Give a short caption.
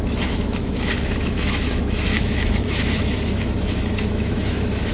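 A person chewing food, with faint scattered mouth clicks and smacks over a steady low rumble in a car cabin.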